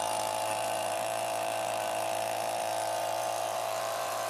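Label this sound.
leaf blower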